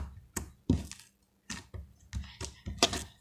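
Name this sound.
slime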